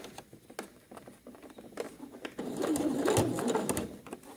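Sewing machine topstitching a shirt collar in short, slow runs, with light clicks of the needle and fabric being handled; it runs louder and more continuously for over a second from about halfway through.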